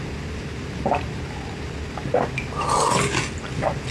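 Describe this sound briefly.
Close-miked eating sounds from a soft, wet green jelly: many quick wet bites, smacks and chewing clicks in an uneven run.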